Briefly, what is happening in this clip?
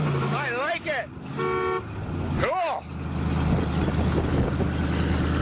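An old Oldsmobile sedan engine with its exhaust cut open, its Y-pipe removed and its three pipes open.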